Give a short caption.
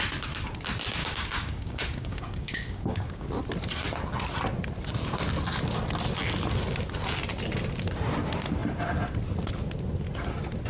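Handling noise of a cardboard shipping box being cut open and unpacked: taps, clicks and cardboard scraping, with a few longer tearing or scraping stretches.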